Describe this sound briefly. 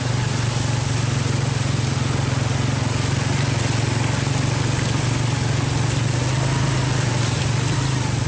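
Motorcycle engine running at a steady speed, heard close up from the moving bike, over a constant rushing noise of wind and water as it rides through a flooded street.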